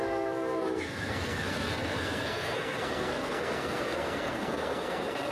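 A train horn sounding a steady chord that stops about a second in, then an Amtrak Superliner passenger train passing a grade crossing at speed, its wheels on the rail making a loud, steady noise.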